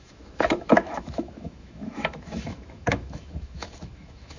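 A few separate metallic clicks and knocks from a spanner working on the back nut of a basin tap, with fainter ticks in between.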